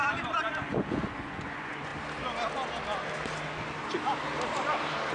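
Players' shouts and calls during a small-sided football match, over a steady outdoor background with a faint low hum. Two sharp thuds come about half a second in.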